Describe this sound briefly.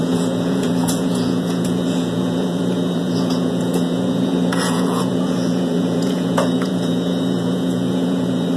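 A steady low electrical hum, with a few faint clinks of a ladle against the saucepan and mould as a milky gelatin mixture is ladled into a silicone mould.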